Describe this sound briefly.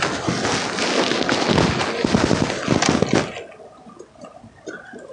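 Rustling, scraping and knocking of a phone being carried at a run, with a quick run of sharp clicks and taps.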